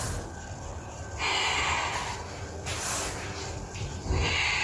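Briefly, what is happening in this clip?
A woman breathing audibly in and out as she moves through yoga poses.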